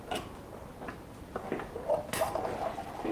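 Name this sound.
metal tools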